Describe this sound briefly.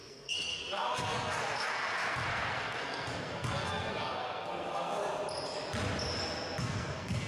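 Indoor basketball game sounds in a reverberant gym: a basketball bouncing on the wooden court, shoes squeaking briefly now and then, and players' voices calling out on the court.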